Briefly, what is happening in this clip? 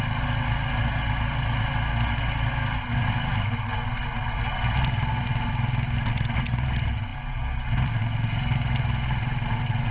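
Coleman CT200U mini bike's 196cc single-cylinder four-stroke engine running under way, its speed shifting a little with the throttle.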